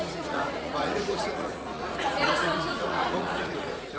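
Indistinct conversation of several people talking at once, faint and overlapping, picked up away from the microphones in a large chamber.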